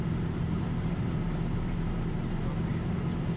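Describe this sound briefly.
Steady hum and rumble of a vehicle's engine and road noise, heard from inside the moving vehicle, with a few faint clicks.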